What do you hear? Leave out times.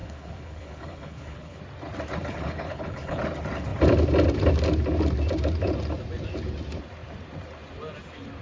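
Cabin noise of a Solaris Urbino 15 city bus on the move.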